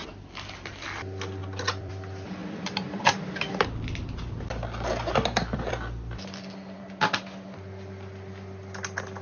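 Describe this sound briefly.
Scattered light clicks and taps of hand tools and fittings being worked on a motorcycle.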